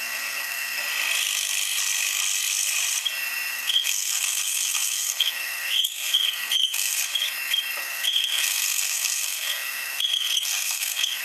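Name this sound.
drill press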